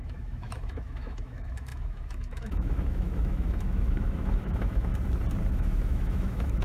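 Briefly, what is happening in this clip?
Jeep Wrangler JK Rubicon driving along a rough dirt forest road, heard from inside the cab: a steady low rumble of engine and tyres with small knocks and rattles from the bumps.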